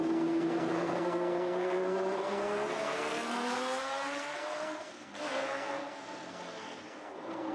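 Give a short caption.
1972 Tecno PA 123/3 Formula One car's 3-litre flat-twelve (180° V12) engine being driven hard. Its pitch climbs in repeated pulls, each ending in a quick drop.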